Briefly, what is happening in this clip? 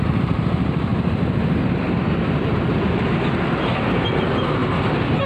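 Road traffic on a bridge: trucks and other vehicles passing in a steady wash of noise.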